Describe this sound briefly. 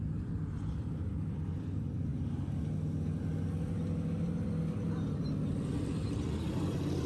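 4x4 engine revving hard under load while climbing a soft sand dune.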